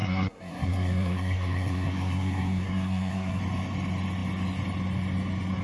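Kubota DC-70 combine harvester running steadily at work, a low, even engine hum with the noise of its machinery above it. The sound drops out briefly about half a second in.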